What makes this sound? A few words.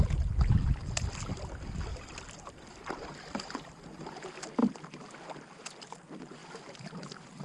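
kayak paddle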